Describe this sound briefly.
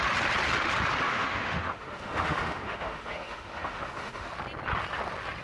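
Steady rushing of wind and water from a cruise boat under way.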